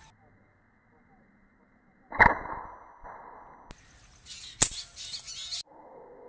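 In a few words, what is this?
air rifle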